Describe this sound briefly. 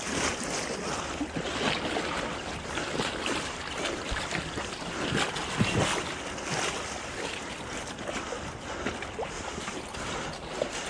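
Wind buffeting the microphone and water splashing and rushing along the hull of a small inflatable boat under way, as an even hiss broken by irregular slaps.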